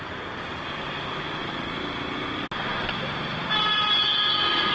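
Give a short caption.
Motorcycle riding in city traffic, with steady engine, tyre and wind noise.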